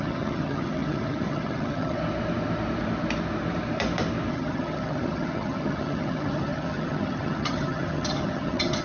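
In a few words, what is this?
faucet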